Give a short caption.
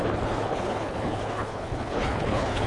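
Ocean waves breaking and washing on the shore in strong wind, with wind rumbling on the microphone.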